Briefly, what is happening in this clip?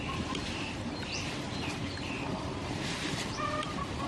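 Chickens clucking in a run of short, high calls, with a few sharp clicks.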